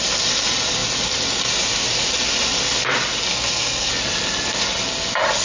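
Onion, garlic and tomato paste sizzling steadily in a hot pot with a little water just added, stirred with a wooden spoon that knocks against the pot twice, about three seconds in and near the end.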